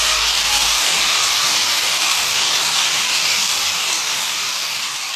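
Steady rain falling, slowly fading out toward the end.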